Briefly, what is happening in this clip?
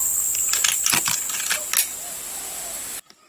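Steady high-pitched insect drone.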